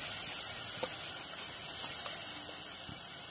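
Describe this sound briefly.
Tomato and dried-chilli purée hitting hot oil and crushed garlic in a metal pan, sizzling with a loud, high hiss that slowly dies down as the purée settles into the oil.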